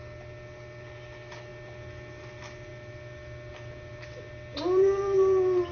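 A child's long drawn-out "mmm" of enjoyment while chewing, rising slightly and then sliding down in pitch, starting about four and a half seconds in and lasting about two seconds. Before it, only a few faint eating clicks.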